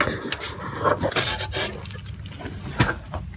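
Scattered light knocks and clatter as a fishing rod and reel are slid into the back of a car, with a few sharper taps among softer rustling handling noise.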